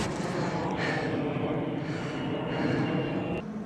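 Close rustling and rubbing from the phone being handled, fingers moving against its microphone; it eases off near the end.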